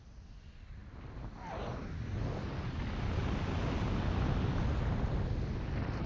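Wind rushing over a helmet-mounted camera's microphone as a BASE jumper flies his parachute canopy in to land, building about a second in to a steady loud rush and easing off near the end. The canopy is coming in fast with a tailwind, more speed on the tail than the jumper expected.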